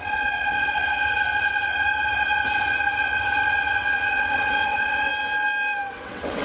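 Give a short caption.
A steady, evenly pulsing ding, typical of a level-crossing warning bell, sounds as a DE10 diesel locomotive approaches.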